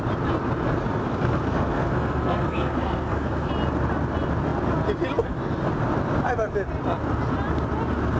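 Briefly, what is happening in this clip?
Steady, loud roar of an airliner cabin in flight: engine and airflow noise, even and unbroken.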